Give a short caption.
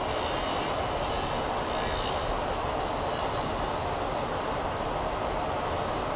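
Wood lathe running steadily while a carbide-tipped turning tool shaves a spinning resin and aluminum honeycomb pen blank.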